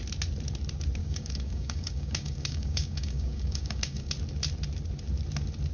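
Fire crackling: a steady low rumble with frequent sharp pops and crackles.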